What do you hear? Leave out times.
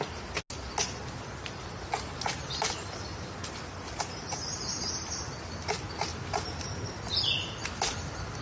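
Pileated woodpecker hammering and chiselling into a tree trunk at the edge of a large excavated hole: single hard knocks at an uneven pace, sometimes in quick clusters, not a steady drumming roll.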